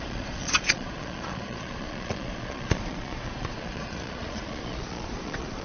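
Steady rushing background noise with a few sharp clicks of fishing tackle being handled: a quick double click about half a second in and a single click about two and a half seconds in.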